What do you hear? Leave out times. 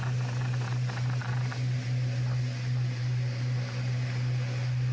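Twin-engine jet drive of a Sea Ray 240 Sport jet boat running at speed: a steady, unbroken low drone mixed with rushing water and wind noise.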